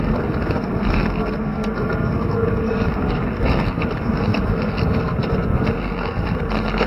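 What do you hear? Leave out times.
Steady wind and road noise from a bicycle ride through city traffic, with scattered short clicks.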